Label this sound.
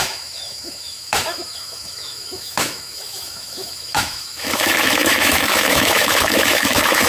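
water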